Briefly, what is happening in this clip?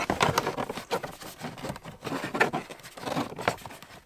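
A radial blower fan whirring steadily.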